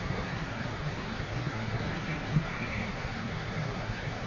Unnamed Road, Šumiac, Slovakia - Dawn Chorus in National Park Muránska Planina, Slovakia
Dawn chorus at Trsteník valley in National Park Muránska Planina.
12 May 2019, 03:00